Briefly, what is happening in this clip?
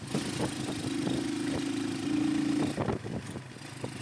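A vehicle's engine running as it drives over a rough dirt road, with frequent knocks and rattles from the bumps.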